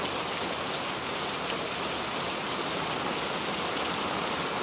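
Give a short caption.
Steady rain falling, an even hiss with faint scattered drop ticks, unchanging throughout.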